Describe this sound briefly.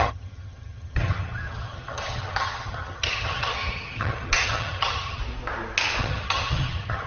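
Table tennis rally: the ball clicks rapidly back and forth off the bats and table, echoing in a large hall.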